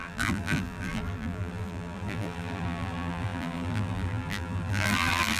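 Toy die-cast cars clicking as they are set down on a toy race-track ramp, then a clattering rattle of about a second near the end as they run down the track.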